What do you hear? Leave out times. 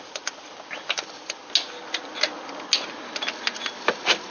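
Hand work on a timing-belt idler pulley and its bolt: irregular light metallic clicks and clinks.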